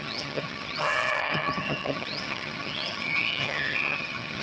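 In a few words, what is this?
deer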